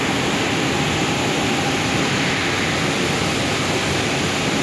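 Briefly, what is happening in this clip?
Machinery of a pulses processing plant running: a loud, steady mechanical din with a strong hiss, unchanging throughout.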